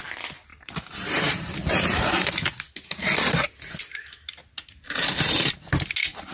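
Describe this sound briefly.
An orange box cutter slicing along the packing tape on a cardboard box's seam in long scraping strokes.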